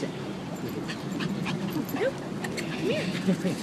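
A dog whining faintly: several short rising-and-falling cries in the second half, among a few light clicks.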